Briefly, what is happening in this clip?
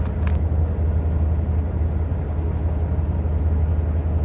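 Fishing boat's engine running at a steady idle: a constant low hum.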